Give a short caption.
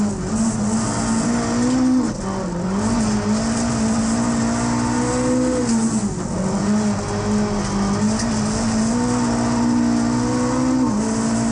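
Inside a Volkswagen Golf Mk3 Group H rally car at speed on gravel: the engine runs hard, its pitch dipping and climbing again several times. Steady tyre and gravel noise runs underneath.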